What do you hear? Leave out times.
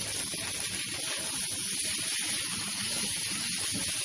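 Chicken pieces and chopped chillies stir-frying in oil in a wok, a steady sizzling hiss.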